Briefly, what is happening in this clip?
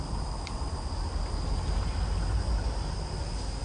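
A steady high-pitched drone of summer insects, with a low rumble underneath and a few faint clicks.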